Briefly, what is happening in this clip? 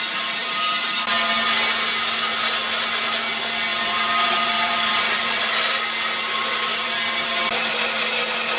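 Vertical band saw running and ripping wooden boards lengthwise: a steady motor hum under a high blade whine and the rasp of the cut. The whine changes pitch abruptly several times.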